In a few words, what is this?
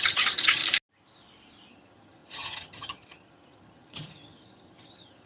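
frying oil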